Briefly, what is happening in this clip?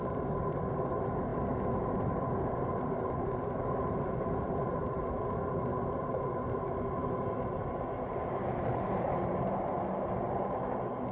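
Steady wind and road noise on the microphone of a camera mounted on a road bicycle riding at about 30 km/h, with road traffic passing.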